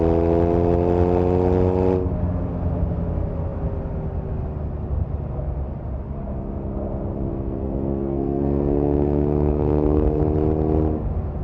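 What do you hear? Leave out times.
BMW R nineT's 1170 cc boxer twin engine and exhaust, heard from the rider's seat while riding.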